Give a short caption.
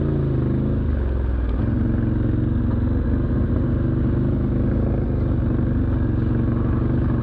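ATV engine running under way, its pitch rising and falling as the rider speeds up and eases off.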